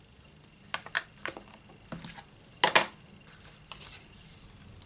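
A few light clicks and taps with paper rustling as craft supplies are moved on a tabletop and a stamped cardstock piece is picked up; the loudest tap comes a little before three seconds in.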